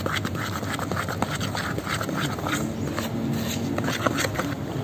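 Metal spoon stirring a thick, floury pizza dough in a plastic bowl, scraping and clicking against the bowl in a quick, irregular run of soft scratches.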